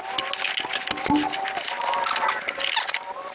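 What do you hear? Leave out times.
Small clicks and rattles of wires, crimp connectors and a hand wire stripper being handled.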